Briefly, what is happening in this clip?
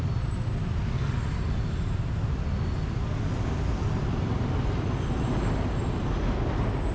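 Steady road traffic noise from cars and motorbikes passing on a busy multi-lane city road, with a constant low rumble.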